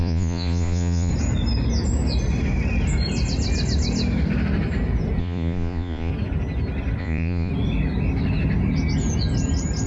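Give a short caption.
Early-morning birdsong: several short, rapid high-pitched trills over a steady low rumble of background noise.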